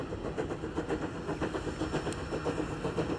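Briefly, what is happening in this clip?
Steam locomotive NM25 hauling carriages and approaching, its rapid exhaust beat and the rumble of the train growing steadily louder.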